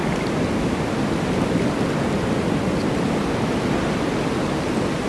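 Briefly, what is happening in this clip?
Strong blizzard wind blowing as a steady, dense rushing noise, with no marked gusts or breaks.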